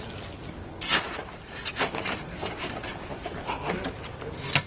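Shovel blade striking and scraping dry, gravelly dirt and rubble in several sharp strokes, the loudest about a second in.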